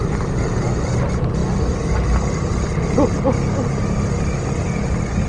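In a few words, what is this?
background noise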